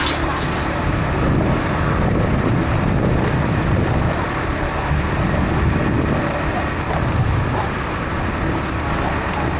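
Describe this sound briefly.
Steady road and wind noise from a moving vehicle, with wind buffeting the microphone and a low rumble throughout.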